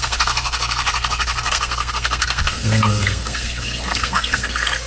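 Rapid rhythmic scrubbing of a scallop shell by hand over a stainless-steel sink, with the tap running over it in the second half.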